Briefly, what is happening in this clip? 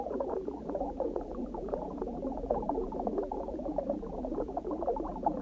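Underwater ambience: steady, dense bubbling over a low rumble, without change.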